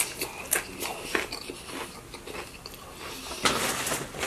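Close-miked biting and chewing of a crisp tortilla chip: a few sharp crunches in the first second and a half, thinning into softer chewing. Near the end comes a rustle of paper napkins.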